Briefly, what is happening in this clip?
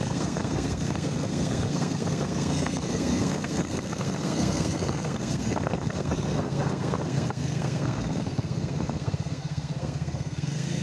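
Motorcycle engine running under way, with wind rushing over the microphone.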